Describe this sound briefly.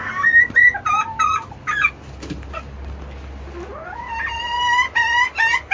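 Serama bantam chickens calling in the coop.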